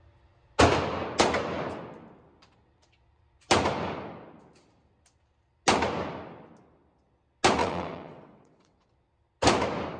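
Glock 48 9mm pistol fired six times: two quick shots about half a second in, then single shots roughly every two seconds. Each shot echoes and dies away slowly in the enclosed range.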